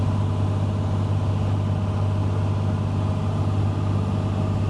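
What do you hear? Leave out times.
Cessna 182's six-cylinder piston engine and propeller droning steadily in flight, heard from inside the cabin.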